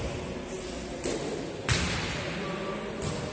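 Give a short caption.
A ball striking hard on an indoor sports court, about four loud sharp thuds and a few softer ones spread irregularly, each ringing out in the hall's echo.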